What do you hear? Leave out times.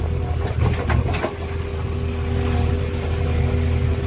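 JCB 3DX backhoe loader's diesel engine running steadily while the backhoe arm digs, heard from inside the cab.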